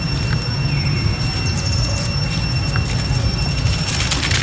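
Dry fallen leaves crackling and rustling under scampering macaques: a few scattered crackles, then a louder burst of crunching near the end as a monkey runs across them.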